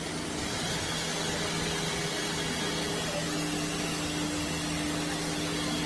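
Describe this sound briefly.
Four-head nesting CNC router running with its dust extraction: a steady machine hum over a broad hiss.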